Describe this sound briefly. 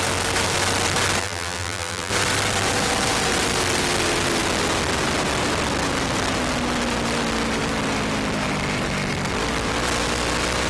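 Kawasaki Ninja 250 Fi parallel-twin engine heard through a Yoshimura carbon-fibre aftermarket exhaust while riding, over a steady rush of wind and road noise.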